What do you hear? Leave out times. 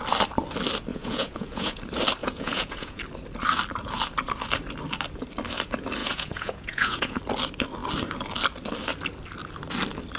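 Close-miked eating: wet chewing of roast chicken with scattered small clicks.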